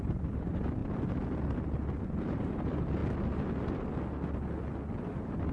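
Wind buffeting the microphone, a loud steady rumble, over the low drone of a ferry's engine.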